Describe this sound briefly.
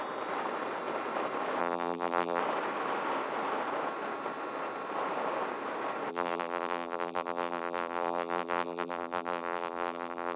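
Onboard sound of a model aircraft's motor and propeller in flight: a steady whine with a few high tones that shift slightly with throttle, over rushing wind noise on the microphone.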